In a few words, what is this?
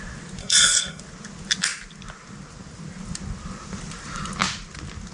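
campfire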